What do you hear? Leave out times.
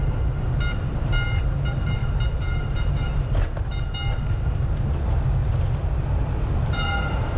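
Light-rail train alongside, its bell ringing in quick repeated strokes in three spells.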